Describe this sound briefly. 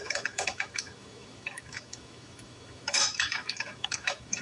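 Small sharp clicks and taps of plastic and metal parts as a toy train truck is put back together, its metal wheelsets fitted into the plastic side frames. The clicks come in short clusters.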